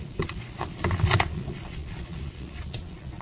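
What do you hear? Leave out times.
Newborn kittens suckling and jostling at their mother's belly: irregular soft clicks and smacks from nursing mouths and shifting fur, over a low rumble.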